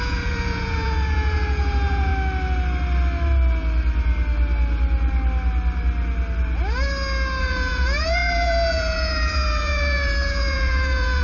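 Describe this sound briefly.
Fire engine's siren sounding while responding, heard from on the truck.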